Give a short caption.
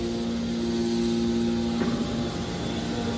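Hydraulic scrap metal baler's power unit running.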